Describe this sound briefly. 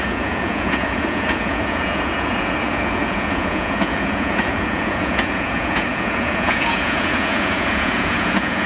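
Trains moving through a station.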